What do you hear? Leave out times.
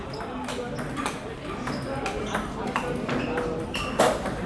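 Table tennis rally.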